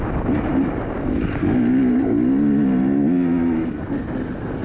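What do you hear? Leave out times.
Husqvarna enduro dirt bike engine under way on a gravel trail, its pitch rising and falling repeatedly as the throttle is opened and closed.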